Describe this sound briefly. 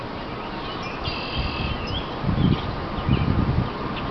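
Outdoor ambience through a trail camera's microphone.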